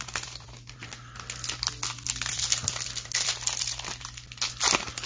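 Foil wrapper of a Bowman baseball card pack crinkling and tearing as it is opened by hand. It is an irregular crackling rustle, quieter about half a second in and busiest near the end.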